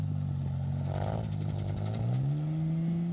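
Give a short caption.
Engine of a screw-propelled (auger) vehicle running as it drives.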